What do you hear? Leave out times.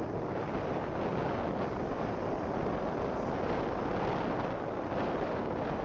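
A motorcycle riding at speed, its engine running steadily under loud, constant wind buffeting on the microphone.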